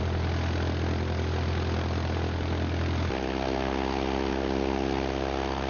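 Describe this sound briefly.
Single-engine propeller plane's piston engine running steadily as it taxis, heard in several cut-together clips.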